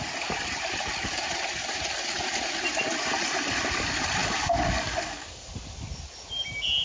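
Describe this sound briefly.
Outdoor rural ambience.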